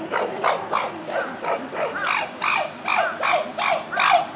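Chimpanzee calling in a rapid series of hoots, about three a second, which grow louder and higher toward a peak near the end and then stop suddenly.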